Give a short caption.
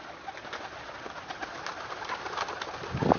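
A flock of dönek tumbler pigeons.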